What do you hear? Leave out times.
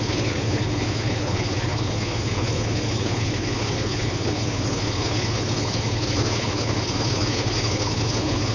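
Alsthom diesel-electric locomotive no. 4110 with its engine idling: a steady deep hum with a steady higher tone above it.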